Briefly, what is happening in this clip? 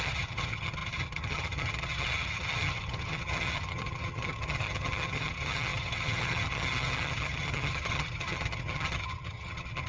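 Ford Mustang running at a steady pace on track, its engine drone mixed with wind rushing over a microphone mounted on the outside of the car.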